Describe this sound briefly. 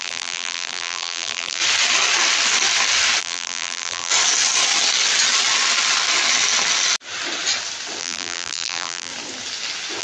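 Leafy greens sizzling loudly in hot oil in a wok while a metal spatula tosses them.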